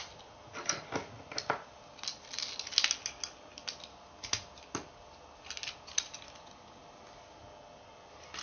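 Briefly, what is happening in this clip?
Plastic K'nex rods and connectors clicking and snapping together under the fingers as a model is built, in many short sharp clicks.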